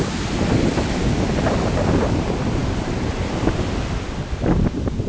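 Ocean surf breaking and foam washing up the sand at the water's edge, with wind buffeting the microphone.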